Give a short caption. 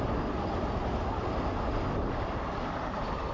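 Vande Bharat Express electric trainset running through at speed on the adjacent track.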